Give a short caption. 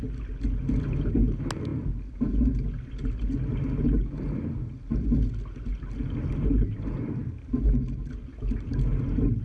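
Low, uneven rumble of wind buffeting the microphone of a camera mounted on a single rowing scull, mixed with water running along the hull as the boat is rowed.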